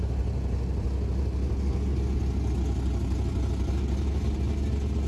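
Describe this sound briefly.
LS V8-swapped Chevrolet OBS pickup's engine running steadily at idle, loud and low.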